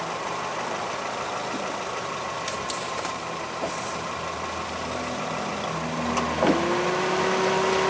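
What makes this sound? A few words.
motor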